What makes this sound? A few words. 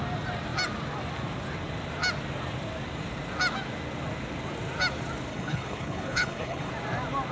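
goose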